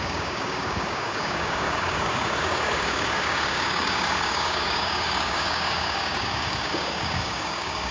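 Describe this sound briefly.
A GWR Class 166 Turbo diesel multiple unit runs past along the platform with its diesel engines working, wheels rolling on the rails.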